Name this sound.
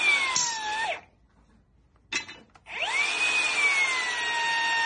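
rebar bender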